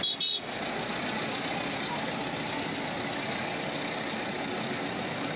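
Steady engine and road noise from an open, canopied rickshaw travelling along a wet street. About half a second in there is a brief, loud, high double beep.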